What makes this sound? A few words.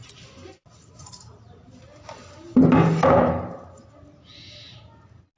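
anklets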